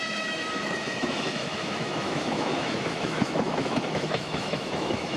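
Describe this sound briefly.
A long container freight train rolling past close by, the wheels of its container flatcars running steadily over the rails.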